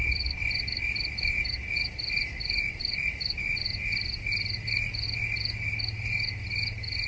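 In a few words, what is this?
cricket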